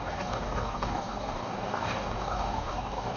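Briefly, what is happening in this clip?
Spiced biryani liquid bubbling at the boil in an open stainless steel pressure cooker, a steady bubbling with small pops.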